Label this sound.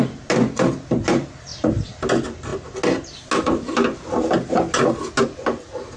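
plastic casing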